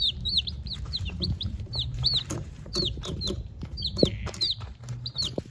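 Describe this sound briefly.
A brooder full of day-old chicks peeping continually.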